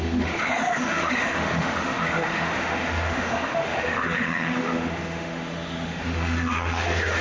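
Helicopter running on the ground across the valley: a steady low engine-and-rotor hum that swells twice, with faint voices over it.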